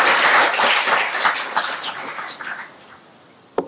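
Audience applauding, the clapping dying away over about three seconds. Two short knocks come near the end.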